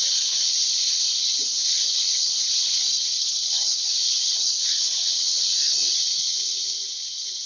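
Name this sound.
frying food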